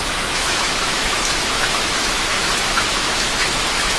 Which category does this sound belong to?
Sound effects > Natural elements and explosions